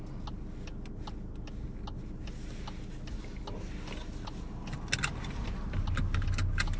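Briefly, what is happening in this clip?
Car engine idling, heard inside the cabin, with light ticks over it.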